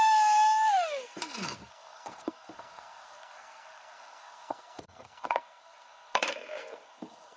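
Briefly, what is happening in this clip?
Random orbital sander spinning up to a steady high whine while sanding the edge of a cherry wood plate.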